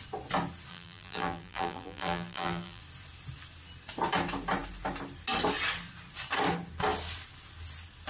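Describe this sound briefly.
Paratha frying in oil on a nonstick tawa, sizzling, with irregular scrapes and taps of a steel spatula pressing it against the pan.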